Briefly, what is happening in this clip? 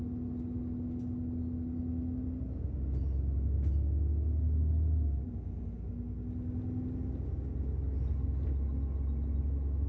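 Bus diesel engine under way.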